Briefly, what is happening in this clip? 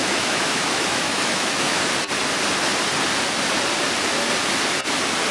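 A waterfall: water rushing steadily over a broad, tiered cascade, a loud and unbroken noise throughout.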